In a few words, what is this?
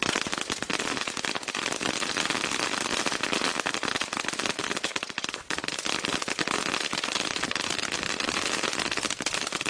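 firework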